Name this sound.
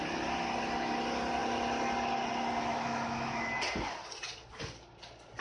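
power tool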